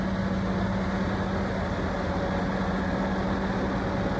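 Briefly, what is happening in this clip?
Scania R400 8x4 tipper's six-cylinder diesel engine idling steadily, a low hum with a held tone that fades and comes back a couple of times.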